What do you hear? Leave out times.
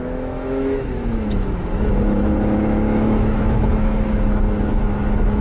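A 1994 Ferrari 512TR's 5-litre flat-12 engine heard from inside the cabin, revving up in a low gear.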